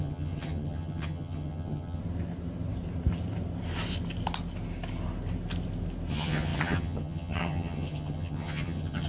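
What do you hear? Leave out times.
A person biting into and chewing a roast poultry leg, close to the microphone: scattered short clicks and wet smacking and chewing noises over a steady low hum.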